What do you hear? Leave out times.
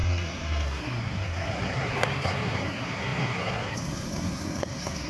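Car engine running at low revs as a Honda saloon rolls slowly past close by.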